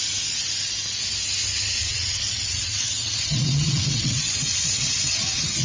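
Tap water running hard into a stainless steel kitchen sink, a steady loud hiss.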